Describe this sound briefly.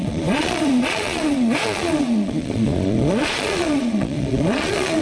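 Sport motorcycle engine idling steadily.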